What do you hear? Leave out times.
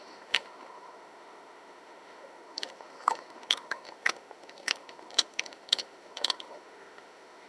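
Sharp, irregular clicks and taps of plastic toy animals knocking against each other and against a wooden railing.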